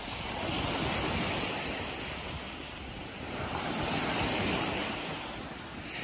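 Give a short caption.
Small Lake Erie waves breaking and washing up a sand-and-pebble beach.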